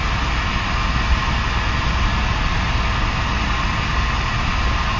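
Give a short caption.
Helicopter turbine engine and main rotor heard from inside the cabin, running steadily through takeoff and climb-out, with a steady whine over a low rumble.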